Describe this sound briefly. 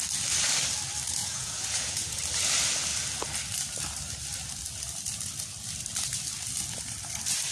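Piles of dry leaves burning in the open.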